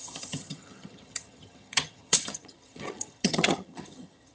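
Scattered sharp clicks and taps from desoldering tools and a circuit board being handled on a workbench while the solder holes are cleaned out, with a brief soft hiss near the start and a quick cluster of clicks about three and a half seconds in.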